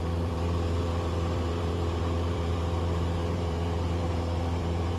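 Single-engine light aircraft's piston engine and propeller droning steadily in cruise, heard from inside the cabin: a strong low hum with a few steady higher tones above it, holding one pitch.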